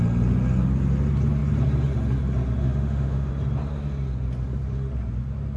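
ATV engine pulling away under a heavy load of logs on its trailer, rising in pitch as it gets going, then running steadily and slowly fading as it moves off.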